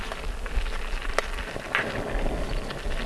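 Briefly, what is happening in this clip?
A pot of spaghetti in sauce and water boiling and being stirred, with a few sharp clicks.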